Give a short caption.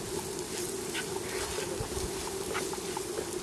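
Dried mint and fried onions sizzling in oil in a steel frying pan, with the light clicks and scrapes of a wooden spatula stirring them. A steady hum runs underneath.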